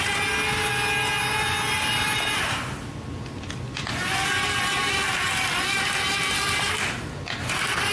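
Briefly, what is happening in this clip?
The electric track-drive motors of a homemade RC Johnny 5 robot whine as it is driven in spurts.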